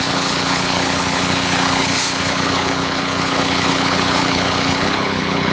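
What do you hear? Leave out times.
Honda-engined gas pressure washer running steadily.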